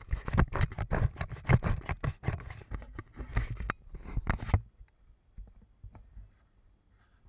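Rapid, irregular knocking and scraping close to the microphone, which stops suddenly about four and a half seconds in, leaving only faint scattered ticks.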